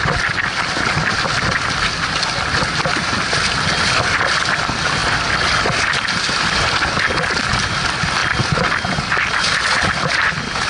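Steady rush of wind buffeting the microphone and choppy water splashing and washing along the hull of a Triak sailing kayak under sail in high wind.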